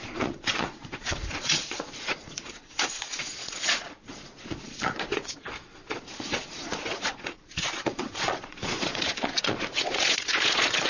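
A cardboard box being opened and unpacked by hand: flaps and paper rustling with irregular clicks and crinkling plastic wrapping, loudest and densest near the end.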